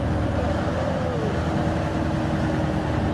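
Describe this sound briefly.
Small diesel 0-4-0 shunting locomotive, No. 2, running steadily under power as it moves off with its train and passes close by.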